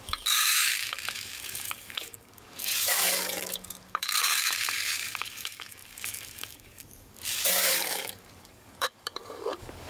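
Dry granules poured from a glass jar, measured in its screw lid and tipped into a metal mess tin: three pours of about a second each, with small clinks of glass and metal between.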